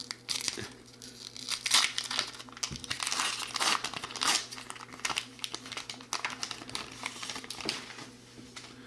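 Shiny foil wrapper of a hockey-card pack being torn open and crinkled by hand: irregular crackling rustles that ease off near the end as the cards come out.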